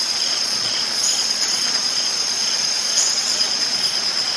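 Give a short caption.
Insect chorus.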